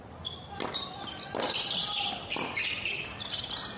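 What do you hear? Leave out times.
Tennis rally on a hard court.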